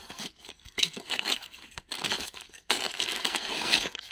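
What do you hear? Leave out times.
A cardboard box being cut and torn open with a knife, with scraping and sharp clicks.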